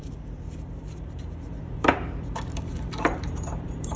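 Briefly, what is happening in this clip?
Steel-on-steel tapping and knocking as a new u-joint bearing cap is worked into a truck driveshaft yoke.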